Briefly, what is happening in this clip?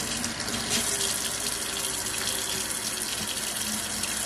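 Kitchen faucet running at full flow into a stainless steel sink basin, filling it with water: a steady rushing splash.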